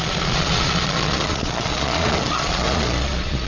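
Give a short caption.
A small 4x4's engine runs with a steady low rumble.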